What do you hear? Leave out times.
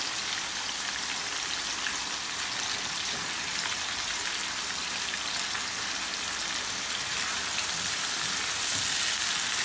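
Chicken pieces frying in hot oil with ginger-garlic paste in a non-stick karahi: a steady sizzle, stirred with a silicone spatula.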